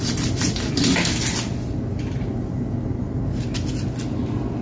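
Kitchen utensils and dishes clattering and scraping, with a cluster of short noises in the first second and a half and a few more near the end.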